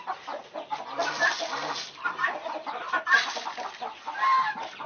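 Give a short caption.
A flock of chickens clucking and calling over and over.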